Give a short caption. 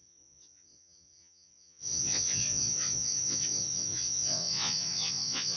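Forest insect chorus.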